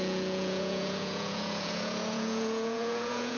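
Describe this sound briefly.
1993 Toyota Supra's turbocharged straight-six, on E85 with a single 7675 turbo, revving up hard through a dyno pull with a rising turbo whistle.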